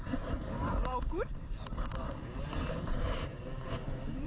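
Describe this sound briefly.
Indistinct voices of people close by over the running of off-road motorcycle engines.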